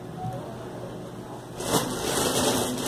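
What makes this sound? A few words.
plastic bag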